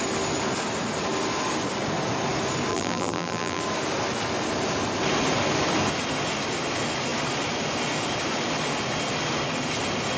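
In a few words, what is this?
processing machinery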